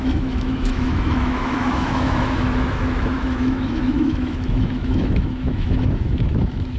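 Wind rumbling on the microphone of a moving bicycle, with road and traffic noise that swells about one to two seconds in. A steady low hum runs underneath and stops near the end.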